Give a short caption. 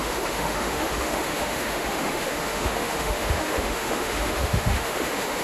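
Shallow, rocky creek running over stones: a steady rush of flowing water with a trickle and splash through the small riffle.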